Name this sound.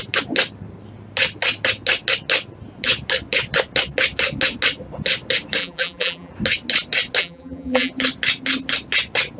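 scrubbing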